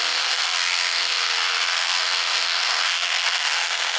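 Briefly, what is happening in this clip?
Corded electric horse clippers running with a steady hum as they are worked across a horse's back, cutting the coat.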